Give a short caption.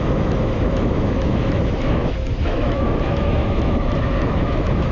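Steady rushing noise of wind and rolling on the microphone during a fast bike ride down a trail.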